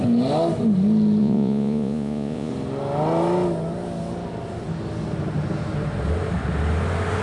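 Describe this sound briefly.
Lamborghini Diablo's V12 blipping its revs while pulling out.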